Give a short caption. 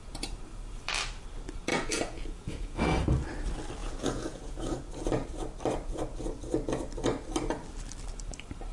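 Small metallic clicks, taps and scrapes of hand tools working on a CNC aluminium electric-unicycle pedal, as its screwed-on riser is taken off. The clicks come irregularly, with a few louder knocks.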